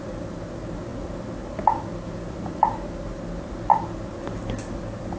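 Three short, quiet clicks about a second apart, each from a finger pressing a settings switch on a TomTom Start 62 satnav's resistive touchscreen.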